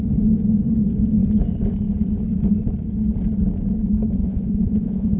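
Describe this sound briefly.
Steady wind and road rumble on a camera riding on a road bike in a group of cyclists.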